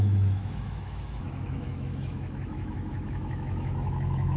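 Dodge Challenger R/T's 5.7-litre HEMI V8 starting up: a loud flare right at the start, then a steady, deep idle that grows gradually louder.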